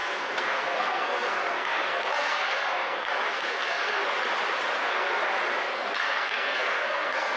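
Ice hockey rink ambience: a steady murmur of many spectators talking and calling out, with sharp clacks of sticks and puck several times during play.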